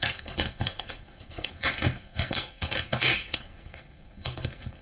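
Lego Duplo bricks and a figure being handled and pressed together: scattered light plastic clicks and taps, with one louder click about three seconds in.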